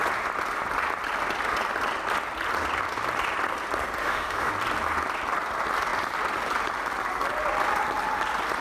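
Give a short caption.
Audience of about a hundred people clapping, a dense, steady applause that neither swells nor fades.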